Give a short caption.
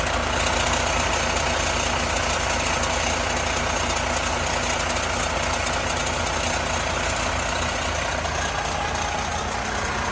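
Volvo D13 turbo-compound diesel engine of a 2021 Volvo VNL860 semi truck idling steadily.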